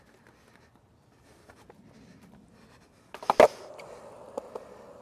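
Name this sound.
skateboard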